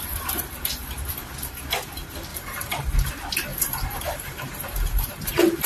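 Close-miked wet, sticky squelches and small clicks of fingers pulling apart and pressing soft cocoyam fufu. Near the end comes a louder burst of mouth sounds as the morsel goes into the mouth.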